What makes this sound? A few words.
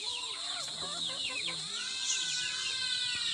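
chicken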